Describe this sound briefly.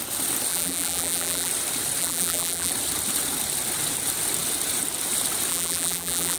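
A row of foaming fountain jets in a shallow water channel, water gushing and splashing steadily.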